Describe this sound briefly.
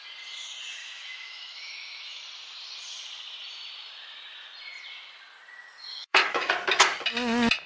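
Insects chirping and buzzing in repeated short high-pitched phrases, with nothing in the low range.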